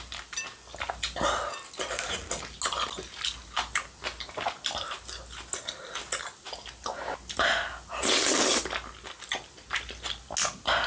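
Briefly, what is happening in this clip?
Close-miked eating sounds of rice cake and dumpling soup.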